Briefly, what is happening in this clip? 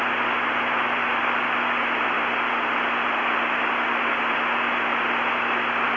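Steady hiss with a low constant hum from an old, narrow-band broadcast audio line, unchanging throughout, with no other sound on it.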